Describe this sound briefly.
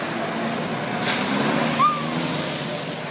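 1981 Peterbilt water truck driving slowly past, its engine running under a broad hiss of water spraying from the front spray bar onto the gravel, swelling as it draws level and fading as it moves away.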